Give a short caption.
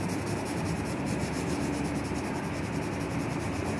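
Graphite pencil scratching and rubbing on drawing paper in shading strokes, over a steady low hum.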